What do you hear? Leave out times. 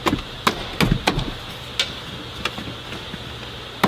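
A 2007 Toyota Sienna's plastic sliding-door trim panel being fitted back on by hand. Scattered clusters of sharp clicks and knocks come as the panel is pressed and tapped against the door and its clips snap into place.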